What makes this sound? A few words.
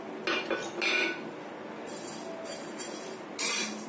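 spatula and pan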